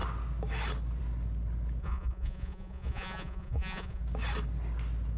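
Fine side of a steel hoof rasp scraping across a pony's hoof wall in separate strokes: two at the start, a pause of about two seconds, then three more in quick succession.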